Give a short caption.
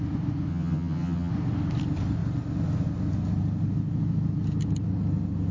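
Toyota 86's flat-four engine idling, a steady low drone from the exhaust.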